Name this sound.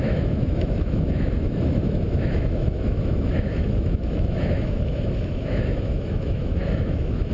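bicycle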